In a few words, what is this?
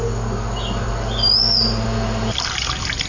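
water splashing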